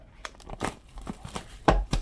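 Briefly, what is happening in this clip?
A sealed trading card box being torn open by hand: plastic wrap and cardboard tearing and crinkling.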